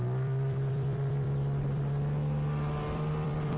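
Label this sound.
outboard motor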